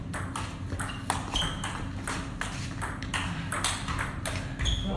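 Table tennis rally: the ball clicking off the rackets and the table in quick succession, several hits a second, some with a short ringing ping. The sound cuts off abruptly near the end.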